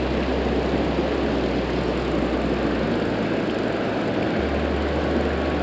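Shallow mountain stream rushing over rocks: a loud, steady rush of water.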